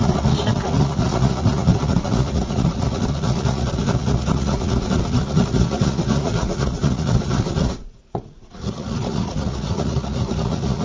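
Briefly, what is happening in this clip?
A peeled carrot being grated by hand on the fine side of a flat metal grater: a rapid, steady scraping rasp of quick strokes.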